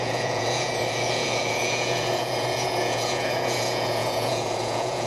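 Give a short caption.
Bandsaw running and cutting through a block of African padauk: a steady motor hum under the rasp of the blade in the wood.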